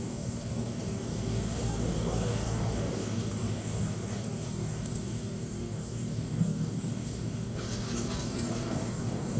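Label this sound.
engine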